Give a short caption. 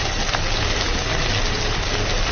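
Diced potatoes, onions and tomatoes frying in oil in an aluminium kadhai, a faint, steady sizzle.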